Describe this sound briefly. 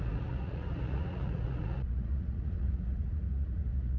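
Cabin noise inside an E6-series Komachi Shinkansen running at about 316 km/h.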